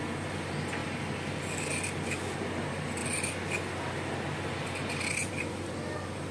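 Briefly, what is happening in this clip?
Large tailoring scissors cutting through fabric.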